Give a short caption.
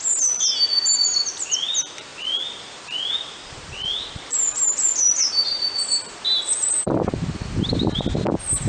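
Songbirds singing in a garden: repeated short rising chirps and high, quick phrases.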